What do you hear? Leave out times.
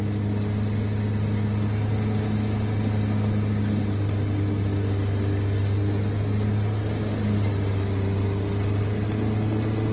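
Tractor engine and a tractor-drawn Vinmax VM1300 forage harvester running steadily under load, cutting elephant grass, chopping it for silage and blowing it out through the spout. A loud, even drone with a low hum that holds steady throughout.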